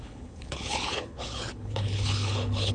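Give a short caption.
Metal khurchna scraper stirring and scraping thickening carrot halwa against the bottom of a large kadhai, in repeated rasping strokes with short pauses.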